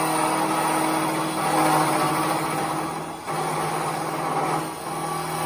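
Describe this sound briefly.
CNC wood lathe running, spinning a wooden spindle while its cutter turns the profile: a steady motor hum mixed with the noise of wood being cut.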